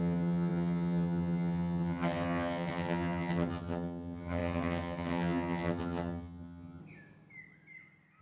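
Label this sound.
toy loader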